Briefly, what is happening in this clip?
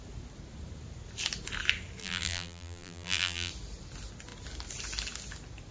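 Hand squeezing and crumpling a purple latex balloon and a plastic piping bag full of liquid slime colour.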